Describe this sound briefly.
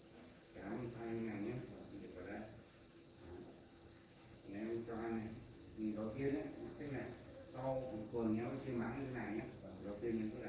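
Dense, continuous chorus of many farmed Thai black crickets chirping, a steady high-pitched ringing that never lets up, with faint voices talking underneath.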